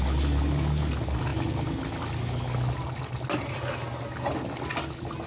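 Creamy korma gravy bubbling at a boil in an aluminium karahi, over a low steady hum. A metal spoon clicks against the pan a few times, sharpest about three and a half seconds in.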